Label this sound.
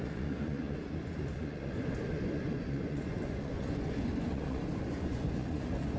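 passing train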